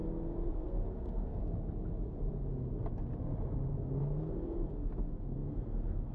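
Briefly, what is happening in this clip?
2015 Volkswagen GTI's turbocharged 2.0-litre four-cylinder heard from inside the cabin, revving up and down under hard acceleration and lifts through an autocross course.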